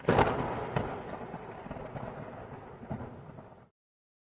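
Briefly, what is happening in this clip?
Thunder: rolling rumbles.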